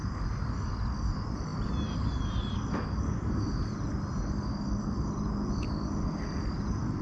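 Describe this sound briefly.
Steady chorus of crickets trilling over a low rumble.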